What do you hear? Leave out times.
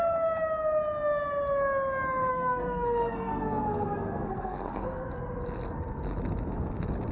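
Fire engine siren wailing. It rises quickly.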